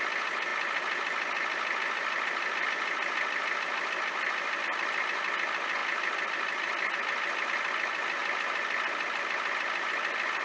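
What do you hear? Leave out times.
A 1993 Ford F-350's 7.3-litre IDI diesel engine idling steadily while it warms up after a cold start.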